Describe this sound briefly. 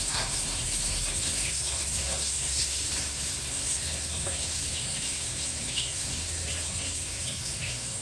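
Minced garlic sizzling in olive oil in a wok, stirred with a wooden spatula: a steady hiss with scattered small crackles.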